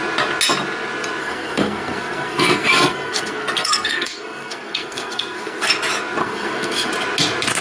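Mitre-cut steel square-tube pieces clinking, knocking and scraping against each other and a steel work table as they are fitted together into a corner. The sharpest knocks come about three seconds in and again near the end.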